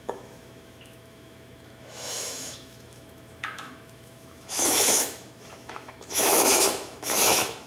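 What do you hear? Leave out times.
Noodles being slurped and chewed.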